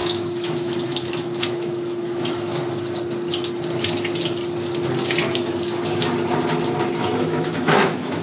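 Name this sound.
water tap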